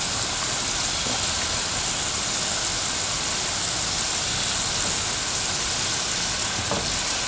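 Mung bean dough balls frying in shallow oil in a pan, a steady sizzle. A spoon clicks against the pan once at the start, and again faintly a couple of times near the end, as the balls are turned.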